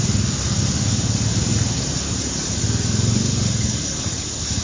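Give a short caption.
Steady outdoor ambience.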